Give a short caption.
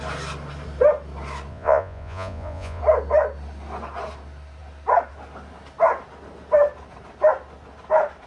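Large long-haired dog barking over and over, in short sharp barks that come singly and in quick runs of two or three, with brief pauses between.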